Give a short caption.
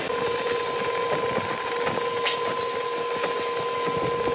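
Woodworking drilling machine running with a steady whine while its bit bores into a timber beam, with crackling from the cutting.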